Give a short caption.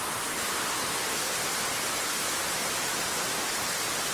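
Jet fighter's twin engines on a carrier catapult winding up for launch: a high whine that dips slightly.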